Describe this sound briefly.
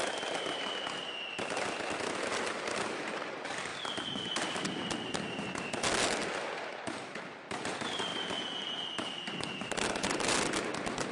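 Nighttime mascletà fireworks: a dense, continuous barrage of crackling and banging firecrackers and aerial shells.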